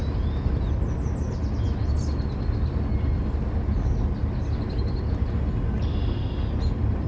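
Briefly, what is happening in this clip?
Outdoor ambience: a steady low rumble with small birds chirping and twittering on and off throughout.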